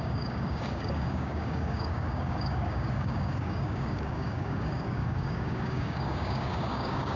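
Outdoor ambience: a steady low rumble with a faint, high insect chirp repeating evenly a few times a second.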